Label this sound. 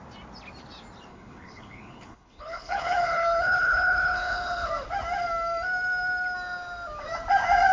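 rooster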